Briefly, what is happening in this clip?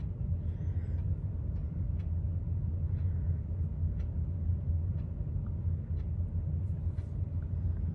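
A steady low hum, with a few faint light clicks scattered through it.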